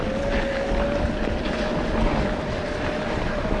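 Electric-assist bike drive motor whining at a steady pitch that creeps slightly higher, over the rumble and crunch of tyres rolling on a sandy dirt trail.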